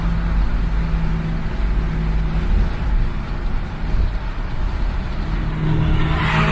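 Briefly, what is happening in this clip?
Steady road and engine rumble heard inside a car cruising at highway speed.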